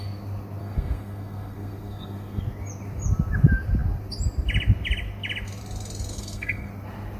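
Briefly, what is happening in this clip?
Wild birds chirping and calling around the garden: short high chirps and several quick rapid trills.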